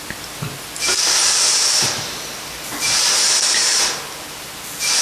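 Ultrasonic sieve, driven at about 37 kHz, hissing in three bursts of about a second each, one every two seconds, with quiet between.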